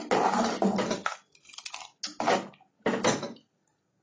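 Metal ladle scraping and clinking against the sides of an aluminium pressure cooker as it stirs a thick chickpea gravy: one longer run of strokes, then several short irregular scrapes with pauses between them.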